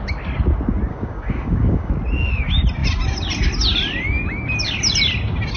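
Starlings calling from a treetop: a run of whistles, rising and falling slurs and clicking chatter, busiest from about two seconds in until just before the end, over a low rumble.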